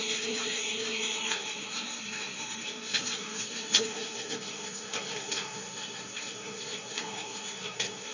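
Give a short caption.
Belt-driven grain grinding mill running and grinding grain: a steady whine with irregular crackling and rattling of grain in the mill.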